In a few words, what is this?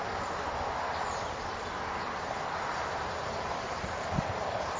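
black-necked stilt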